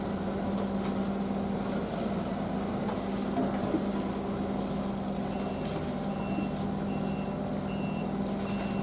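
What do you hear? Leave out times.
Steady, low drone of a moored fishing boat's engine running at the quay, with plastic fish baskets knocking now and then as they are handled.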